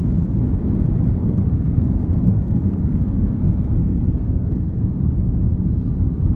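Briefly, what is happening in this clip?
Cabin noise of an Airbus A330-300 landing: a steady low rumble of engines and airflow.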